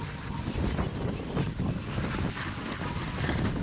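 Wind buffeting the microphone over the rumble of a plastic sled sliding down a packed snow slope, with small bumps and scrapes along the way.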